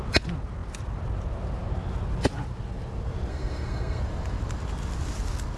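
Steady low outdoor rumble, with sharp clicks: one under half a second in, a fainter one about a second in, and another about two and a half seconds in.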